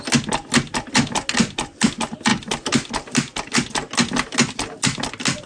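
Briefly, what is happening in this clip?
Hydraulic trolley jack being pumped, raising the rear axle.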